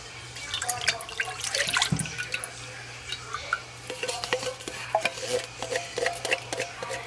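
Coconut milk pouring and dripping from a can into a slow cooker crock, then a silicone spatula scraping the inside of the upturned can in a series of light scrapes and clicks.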